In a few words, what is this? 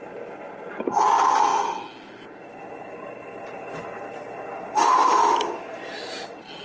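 breathing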